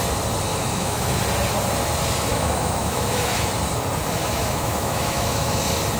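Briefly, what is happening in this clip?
Gravity-feed airbrush spraying thinned lacquer paint, a steady hiss of air.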